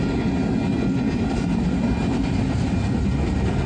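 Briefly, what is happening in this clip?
Freight train cars, autoracks and flatcars, rolling steadily past at close range: a loud, even rumble of wheels on rail with clickety-clack, and a few faint steady high-pitched tones ringing above it.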